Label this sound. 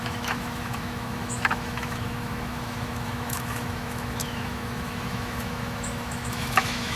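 metal clip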